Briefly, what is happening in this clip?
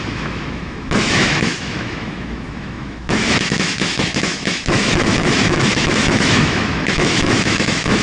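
Fireworks going off in quick succession: repeated sharp bangs of bursting aerial shells with crackle between them.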